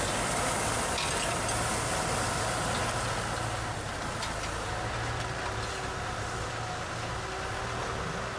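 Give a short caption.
Kubota M6040 tractor four-cylinder diesel engine running steadily under load while pulling a disc plow.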